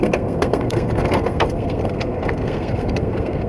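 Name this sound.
hardware handling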